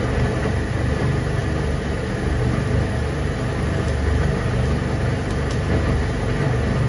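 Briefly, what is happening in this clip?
Water boiling in a frying pan with pieces of chicken in it: a steady low bubbling rumble, with a few faint clicks.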